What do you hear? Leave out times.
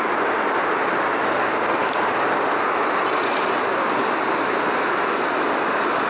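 Steady, even rushing of distant traffic, with no single engine standing out.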